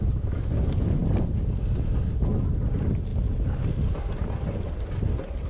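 Wind buffeting the microphone while riding a bicycle, a steady loud low rumble mixed with tyre-on-road noise. A few light ticks and rattles from the bike come through about half a second in.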